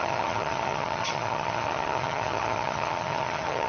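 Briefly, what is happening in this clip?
Vehicle engines idling steadily, with the sound changing abruptly several times as the footage cuts between shots. In the later shots this is a fire department ambulance's engine idling.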